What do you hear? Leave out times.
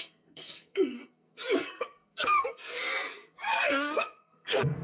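A man crying.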